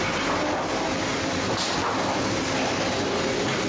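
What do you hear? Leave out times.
Sawmill machinery running steadily and loud.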